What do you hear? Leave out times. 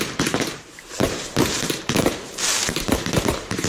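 Fireworks rockets launching with a hiss and bursting overhead in a rapid run of sharp bangs and crackles.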